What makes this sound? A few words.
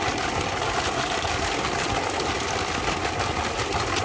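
falling water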